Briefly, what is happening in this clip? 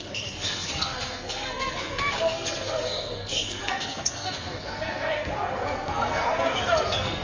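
Basketball game sounds in a gymnasium: a ball bouncing on the hardwood court amid players' and spectators' voices echoing in the hall.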